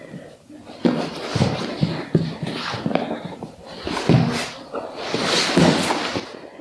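Two people grappling on training mats: heavy breathing and grunting, with bodies and bare feet scuffing and bumping on the mat in uneven bursts.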